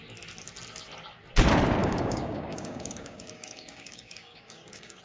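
A single loud gunshot-like bang about one and a half seconds in, ringing out in a long echoing tail that fades over about four seconds, over light crackling clicks.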